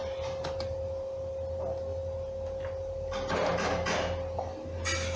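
Room tone: a steady tone over a low hum, with a click about half a second in and a few brief noises about three and a half seconds in and again near the end.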